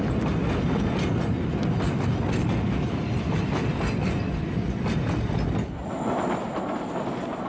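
Train running on rails, heard from inside a passenger carriage: a steady rumble with the wheels clattering over the rail joints. After about six seconds the sound turns a little softer and less bassy.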